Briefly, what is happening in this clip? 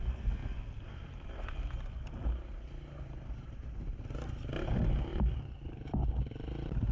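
Dirt bike engine putting along at low revs, with irregular knocks and clatter as the bike rides through brush.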